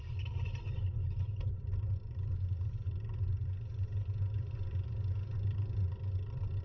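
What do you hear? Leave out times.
Wind and road rumble on a camera mounted on a moving road bicycle's handlebars, a heavy steady low rumble throughout.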